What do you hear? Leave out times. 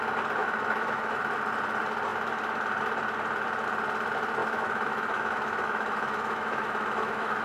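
Cine film projector running: a steady mechanical hum and rattle from its motor and film transport, unchanging throughout.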